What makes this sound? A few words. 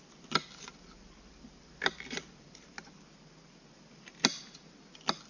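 knife cutting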